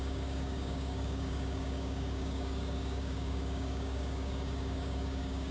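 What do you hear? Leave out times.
Van's RV-7A single piston engine and propeller droning steadily in flight, heard inside the cockpit.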